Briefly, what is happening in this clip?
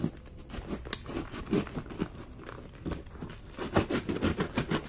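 Box cutter slicing through plastic packing tape on a cardboard box, the tape and cardboard crinkling and tearing with many irregular small snaps and scrapes.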